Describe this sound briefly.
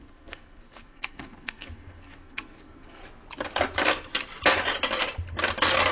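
Metal chopsticks clicking and scraping against a steel serving pan as food is picked out.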